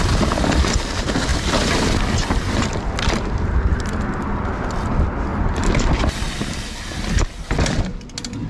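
Mountain bike ridden fast on dirt singletrack: wind rushing over the microphone and tyres rolling on dirt, with sharp knocks and rattles from the bike over bumps, the loudest knock near the end. The noise eases and dulls in the last second.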